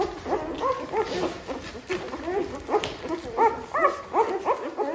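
A litter of four-day-old newborn puppies squeaking and whimpering all together, several short calls a second, each rising and falling in pitch, as they crawl toward their mother to nurse.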